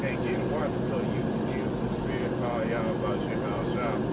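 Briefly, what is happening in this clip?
Steady road and engine drone heard inside the cabin of a moving car at road speed, with faint indistinct voice in the background.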